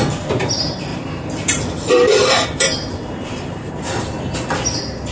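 Stainless steel kitchen vessels and a lid being handled, knocking and clinking a few times, loudest a little over one and a half seconds in, over a faint steady hiss.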